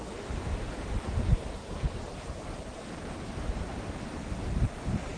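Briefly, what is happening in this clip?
Steady rushing of a mountain waterfall pouring into a pool, an even hiss with a few low thumps on the microphone.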